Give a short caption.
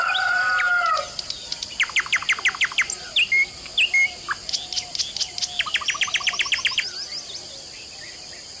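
Songbirds chirping, with fast chattering trills and high falling notes, and a rooster crowing several times.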